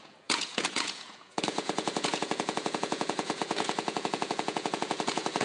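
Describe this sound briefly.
Blank gunfire from a WWII reenactment battle.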